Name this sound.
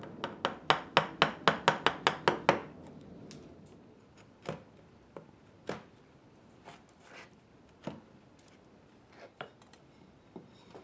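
wood scraping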